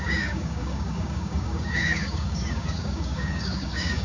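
Black-headed gulls giving a few short, harsh calls, about one every second or two, over a steady low background noise.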